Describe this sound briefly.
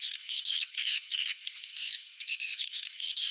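Edible-nest swiftlet lure-call recording ('suara panggil walet'): a dense, high-pitched twittering of chirps and rattling trills, repeating rapidly and steadily. It is a breeding-season ('birahi') call track played to draw swiftlets into a swiftlet house.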